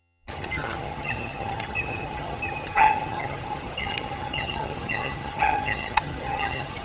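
Animal calls: short high chirps about twice a second, with two louder sharp calls about three and five and a half seconds in. The sound begins about half a second in, after silence.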